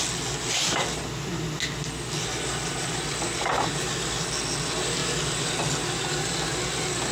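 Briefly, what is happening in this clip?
Traxxas TRX-4 RC rock crawler working over rocks.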